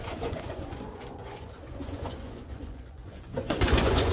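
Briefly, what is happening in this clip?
Domestic pigeons cooing softly in a loft.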